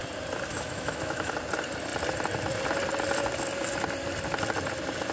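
Electric minibike riding over rough grass: a steady motor whine that comes in about halfway, under a rough rumble and rattling from the ride.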